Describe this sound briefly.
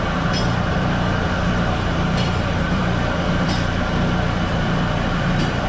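Commercial gas wok burners running at high flame, a steady, even roar.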